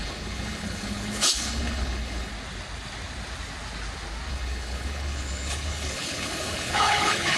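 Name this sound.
truck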